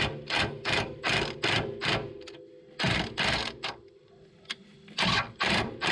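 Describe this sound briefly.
Aerosol spray can hissing in two short bursts onto the strut bolts.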